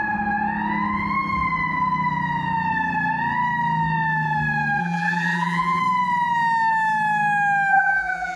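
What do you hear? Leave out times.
Fire truck siren wailing in uneven rises and falls.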